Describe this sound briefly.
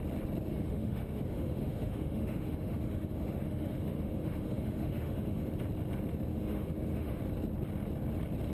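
Cigarette Gladiator powerboat running at speed: a steady engine drone under wind and rushing water.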